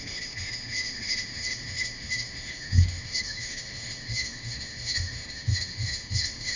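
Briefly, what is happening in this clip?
Kanna (Japanese plane) blade rubbed back and forth on a wet Japanese natural whetstone, a Tajima stone: a steady rasping scrape of steel on stone, stroke after stroke, with two brief pauses and a few soft low knocks.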